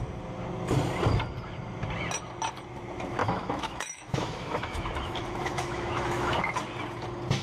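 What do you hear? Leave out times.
Automatic rotary cartridge assembly machine running. There is a steady mechanical din of the indexing dial table and press stations, with frequent sharp metallic clicks and clanks over a constant hum.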